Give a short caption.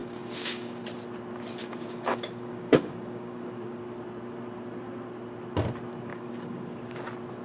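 A series of sharp knocks and clatters from tools or building materials being handled.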